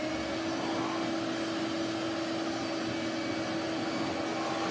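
Canister wet/dry shop vacuum running: its motor comes up to speed at the start with a rising whine, then runs steadily with a loud, even rush of air and a constant hum.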